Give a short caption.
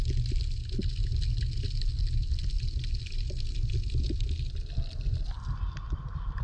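Muffled underwater sound picked up by an action camera in its waterproof housing: a steady low rumble of moving water.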